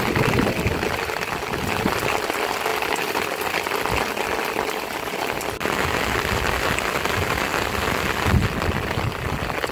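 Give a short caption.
Heavy rain falling steadily on roofs and muddy ground, a dense even hiss of drops.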